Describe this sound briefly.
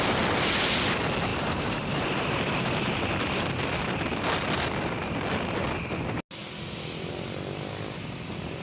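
Loud rush of road and wind noise from a moving vehicle, mixed with the engines of passing trucks.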